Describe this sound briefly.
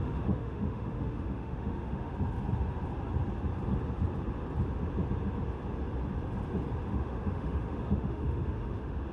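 Subway train running through a tunnel, heard from inside the car: a steady rumble of wheels on rail, with a few sharp knocks.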